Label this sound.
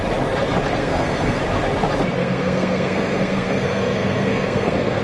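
electric tram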